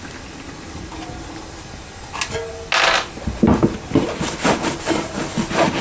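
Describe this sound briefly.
Irregular knocks and rubbing as the fat bike wheel and tyre are handled and wiped.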